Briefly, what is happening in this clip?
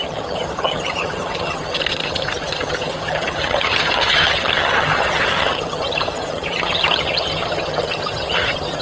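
Outdoor ambience: several birds chirping and calling at a low level, with a few brief, swelling rushes of noise coming and going.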